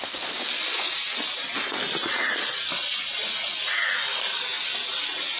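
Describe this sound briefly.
Steady splashing hiss of water falling from a rock overhang onto stones, with a few faint clicks.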